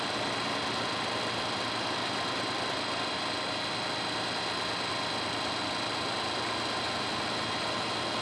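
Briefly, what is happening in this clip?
Helicopter on pontoon floats running steadily: a continuous engine and rotor sound with a high whine that holds one pitch throughout.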